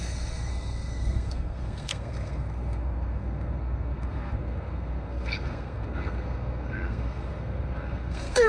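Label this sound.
fishing reel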